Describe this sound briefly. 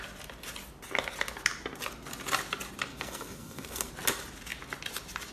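Sheet of colour paper being folded and creased by hand: faint, frequent crinkles and rustles.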